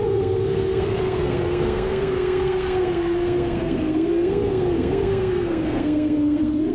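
A 10-inch FPV quadcopter's motors and propellers whine steadily over a rush of wind, recorded onboard. The pitch wavers with the throttle, wobbling twice around the middle, sagging, then stepping back up near the end.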